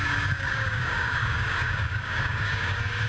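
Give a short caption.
The 1981 Arctic Cat El Tigre 6000's 500cc two-stroke engine running hard at race speed under a steady rush of wind and snow.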